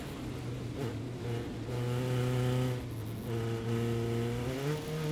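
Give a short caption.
Single-seater race car engine at racing speed.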